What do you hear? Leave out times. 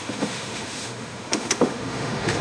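Scattered knocks, clicks and rustling from handling a small sailing dinghy's mast, sail and rigging, over a steady background wash.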